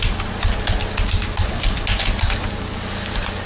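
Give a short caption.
Typing on a computer keyboard.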